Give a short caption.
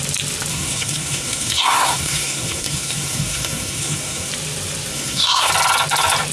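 Okonomiyaki frying in a hot iron pan, a steady sizzle. Four short, louder spurts come as sauce is squeezed from a plastic squeeze bottle onto the hot surface.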